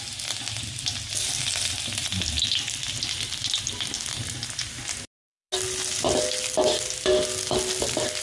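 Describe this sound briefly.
Sliced shallots and garlic sizzling in hot oil in a wok.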